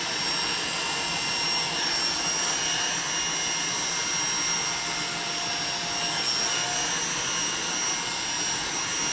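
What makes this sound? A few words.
hair clippers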